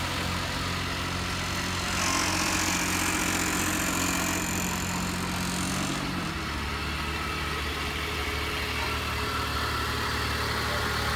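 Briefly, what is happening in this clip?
Engine of a Sakai SW250 double-drum roller running steadily.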